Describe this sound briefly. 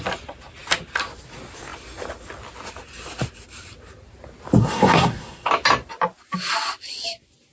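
Light knocks and rubbing as a table saw's rip fence is slid along its rail and lined up against a wood workpiece.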